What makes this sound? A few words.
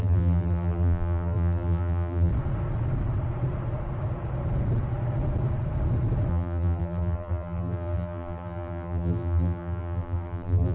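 rumble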